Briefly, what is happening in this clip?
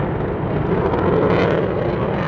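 Jet noise from an F-15 fighter's two turbofan engines passing in flight.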